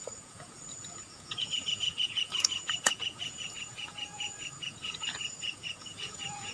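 Insects chirping: a fast, even run of high chirps starts about a second in and goes on for about five seconds over a faint, steady high buzz. Two sharp clicks come close together in the middle.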